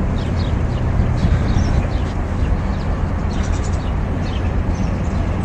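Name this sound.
bird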